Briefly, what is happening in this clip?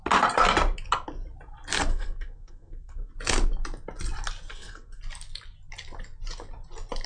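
Trading cards and clear plastic card cases handled on a tabletop: scattered clicks, taps and plastic knocks.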